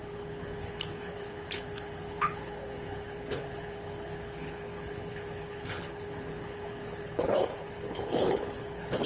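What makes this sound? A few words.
power tool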